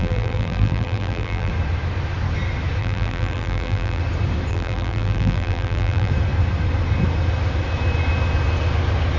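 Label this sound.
freight train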